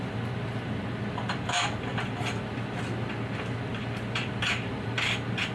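Metal J-bolt and hex nut clinking against the metal frame as the bolt is slid into its hole and the nut turned on by hand: one sharp clink about one and a half seconds in, then a quick run of lighter clicks near the end.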